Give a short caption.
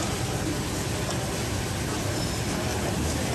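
Scattered light metallic clicks of a hand wrench working a stabilizer-bar bushing bracket bolt under a Toyota Avanza, over a steady low workshop hum.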